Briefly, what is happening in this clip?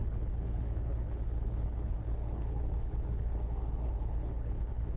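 Semi truck's diesel engine and road noise droning steadily inside the cab while driving at a constant pace, with no change in engine speed.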